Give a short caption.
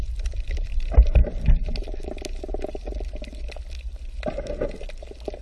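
Muffled underwater water noise: a steady deep rumble with gurgling and sloshing and scattered faint clicks.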